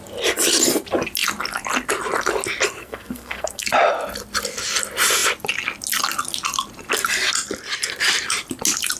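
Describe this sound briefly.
Close-miked chewing of mouthfuls of pork kimchi stew with ramen noodles and tofu: an irregular run of wet mouth clicks and smacks, with louder bites here and there.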